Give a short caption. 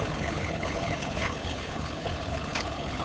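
Tractor diesel engine running steadily under load while it pulls a mounted tine plough through dry soil, with a few sharp clicks.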